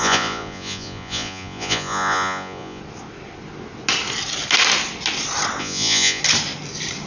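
Plastic clicking and sliding of a telescoping toy light-up sword as its nested blade segments are pulled out by hand, with a sharp click nearly five seconds in and a few more clicks after it.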